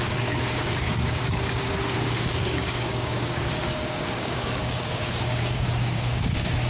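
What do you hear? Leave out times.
Small garden waterfall spilling from a spillway basin and trickling over rocks and a pebble streambed: a steady flow of water.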